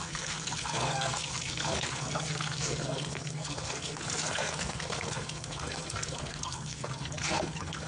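Water trickling and splashing in knee-deep flooded timber, with many small drips and splashes, as a hunter moves in waders and a wet retriever stands dripping on its stand.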